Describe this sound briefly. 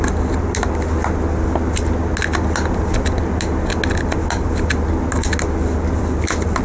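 Small screwdriver snugging up the screws in the cover of a Hornady case prep trio: scattered light clicks and scrapes of the bit in the screw heads, over a steady low hum.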